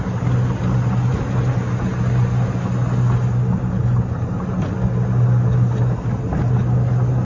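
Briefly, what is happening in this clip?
EZGO TXT 48-volt electric golf cart driving at a steady speed: a constant low hum from the electric drive, with road and wind noise over it.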